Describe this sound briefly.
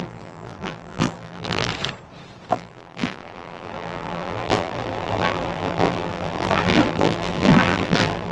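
Handling noise from a StreamTrail 55L bag: irregular rustling with sharp clicks and knocks.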